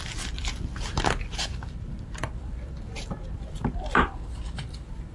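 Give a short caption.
Rustling and scattered light clicks from a blood pressure cuff being wrapped around an arm and its tubing handled.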